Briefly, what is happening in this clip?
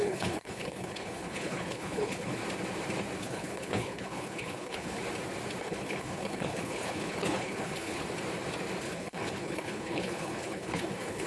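Steady rumble of an idling vehicle in blizzard wind.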